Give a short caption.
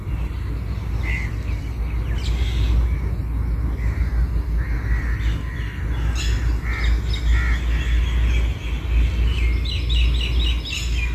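Birds calling in quick series of short repeated notes, over a steady low rumble.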